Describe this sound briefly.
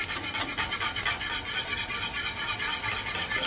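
Wire whisk beating a foamy gelatin mixture in a nonstick saucepan: fast, steady scraping and clinking strokes against the pan.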